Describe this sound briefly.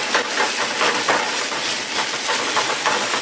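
Rice frying with a steady sizzle in a small pan while a lightweight Japanese cypress wooden spatula stirs and scrapes it, giving many quick scraping taps over the hiss.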